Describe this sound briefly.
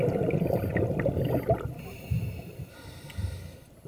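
Scuba diver breathing through a regulator underwater.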